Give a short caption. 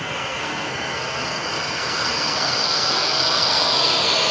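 Scale RC Mercedes-Benz Actros tipper truck driving past with its trailer.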